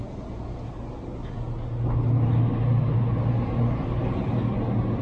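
City street traffic: a motor vehicle's engine gives a steady low rumble over general traffic noise, growing louder about one and a half seconds in.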